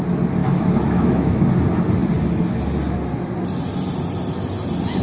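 Cat 6030 hydraulic mining excavator running under load while digging and dumping rock: a loud, steady, deep engine drone with a low hum. The higher hiss changes abruptly about three and a half seconds in.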